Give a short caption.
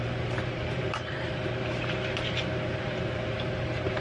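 Steady mechanical hum of a running room appliance, with a few sharp clicks and taps from makeup being handled.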